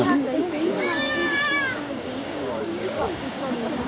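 People talking in the background, with a single high, drawn-out cry lasting about a second, about a second in.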